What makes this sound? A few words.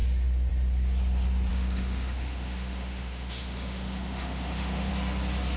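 car engine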